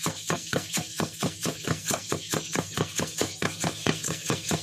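Cleaver chopping ginger on a plastic cutting board: rapid, even knocks of the blade, about five or six a second.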